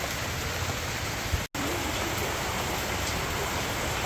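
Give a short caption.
Steady rain falling, a continuous even hiss.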